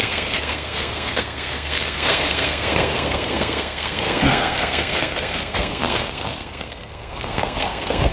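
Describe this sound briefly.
Black plastic garbage bag crinkling and rustling as handfuls of pulled vines are pushed into it, with leaves and stems rustling against the plastic in irregular bursts.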